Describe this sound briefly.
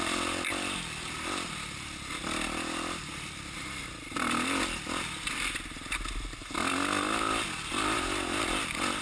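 Off-road dirt bike engine revving up and down over and over as it is ridden.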